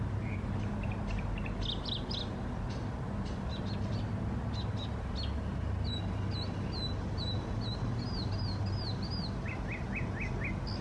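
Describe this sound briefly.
Small birds chirping.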